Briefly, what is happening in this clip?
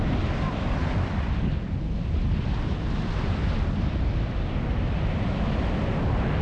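Small ocean waves breaking and washing up the sand.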